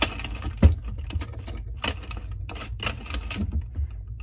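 Addi Express 22-needle circular knitting machine being hand-cranked: its plastic needles and carriage click and clack in quick, irregular runs as they knit, thinning out near the end. The crank gets a little stuck on this first waste-yarn pass.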